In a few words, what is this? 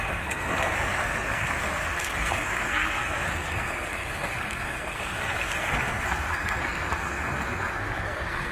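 pouring water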